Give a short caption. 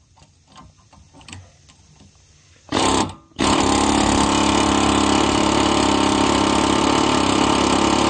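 Pneumatic air hammer running in bursts, hammering on a pressure-washer pump stuck on the Honda GX390 engine's crankshaft to drive it off.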